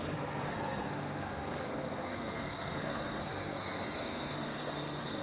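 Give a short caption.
Renfe Cercanías electric commuter train moving along the platform, its running noise steady throughout.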